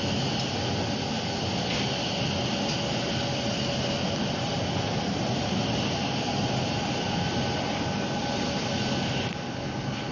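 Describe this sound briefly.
Suntech ST-WFIM-T/G woven fabric inspection machine running, its rollers winding fabric onto a roll.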